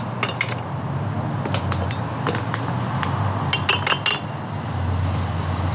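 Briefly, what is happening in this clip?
Glass bottles clinking as they are dropped into a collection basket: a handful of separate clinks.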